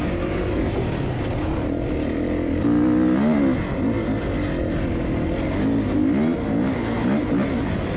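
Dirt bike engine under way, revving up and down as the rider works the throttle, its pitch rising and falling again and again.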